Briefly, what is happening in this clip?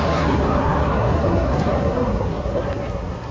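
Interstate traffic passing at speed: vehicles sweep by one after another in swells, the first with a tone that falls in pitch as it goes by.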